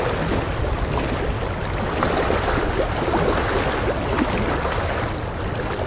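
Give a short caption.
Gentle sea waves washing in.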